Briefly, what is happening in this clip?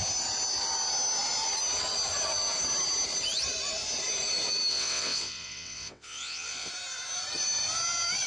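Electric motors and gear drivetrains of RC rock-crawler trucks whining as they crawl up rock, the pitch wavering up and down with the throttle.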